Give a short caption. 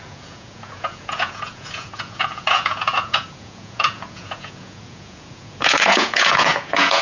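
Clear plastic blister packaging and a cardboard box being handled and opened: crinkling and crackling plastic with sharp clicks, in about five spells with quiet between.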